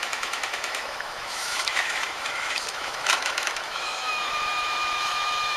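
Toy RC backhoe's small electric motors and plastic gears running as it drives and lifts its loader bucket. A rapid, even clicking comes first, then two sharp clacks, and in the last two seconds a steady whine.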